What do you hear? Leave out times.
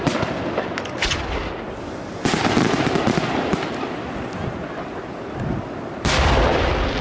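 Professional fireworks display: aerial shells and comets firing and bursting in a dense, rapid stream of bangs.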